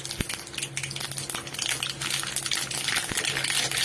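Mustard seeds and dried red chillies sizzling in hot mustard oil in a kadhai, with many small pops and crackles over a steady hiss.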